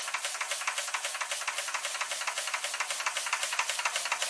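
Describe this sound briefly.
Doll 365 twin-cylinder toy steam engine running on live steam: a fast, even beat of exhaust chuffs over steady steam hiss. It is belted to a Baker fan and running under load.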